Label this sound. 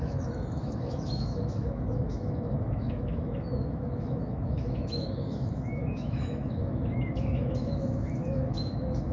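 gas burner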